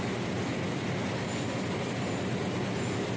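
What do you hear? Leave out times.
Central-impression flexographic printing press running at production speed, about 200 metres of paper web a minute: a loud, steady mechanical din of rollers and drives with a low hum.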